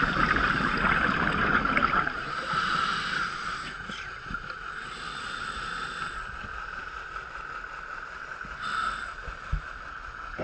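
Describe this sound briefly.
Underwater audio from a diver's camera.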